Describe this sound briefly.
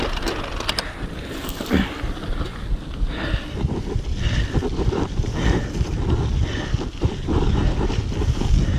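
Wind buffeting the microphone of a handlebar-mounted action camera on a mountain bike riding a dirt singletrack, with frequent clicks and rattles from the bike over the trail.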